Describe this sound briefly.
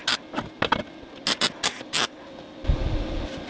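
MIG welder arc crackling on steel square tube.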